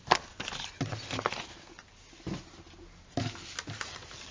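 Paper catalogues being shuffled and set down on a wooden table: rustling with a scatter of light taps and knocks, the sharpest about a third of a second in.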